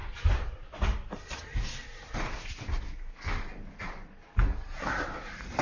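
Handling noise from a camera being picked up and carried: irregular thumps, knocks and rubbing, with one heavier bump about four and a half seconds in.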